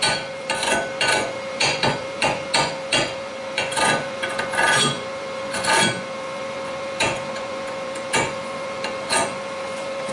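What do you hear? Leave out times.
Chipping hammer knocking slag off a freshly laid stainless steel stick-weld cover pass.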